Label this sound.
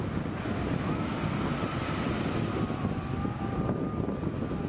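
wind and waves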